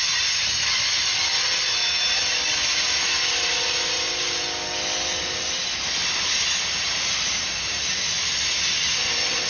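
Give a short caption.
Freight cars of a mixed freight train (tank cars and covered hoppers) rolling past on jointed track.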